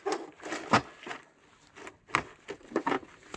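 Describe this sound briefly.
Hatchet blows knocking and cracking against a locked ATM cash box, many strikes in quick runs with short pauses, breaking it open.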